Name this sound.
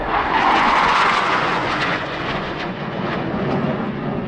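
jet aircraft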